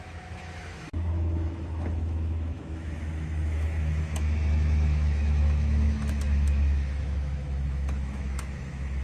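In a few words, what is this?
rumble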